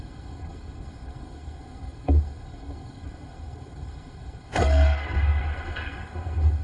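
A single hunting-rifle shot fired at a deer, about four and a half seconds in, trailing off over about two seconds. A faint knock from handling the gun comes a couple of seconds before it.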